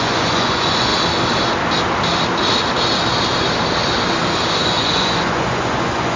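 A razor-blade scraper scraping old rubber sealant off the edge of a double-pane RV window's glass: a steady high scraping that stops twice briefly around one and a half seconds in and ends about five seconds in, over a steady rushing background noise.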